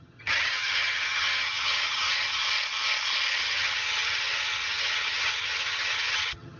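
Stick blender with a whisk attachment running steadily for about six seconds, whipping egg whites to a white foam in a glass bowl. It starts abruptly under half a second in and cuts off suddenly shortly before the end.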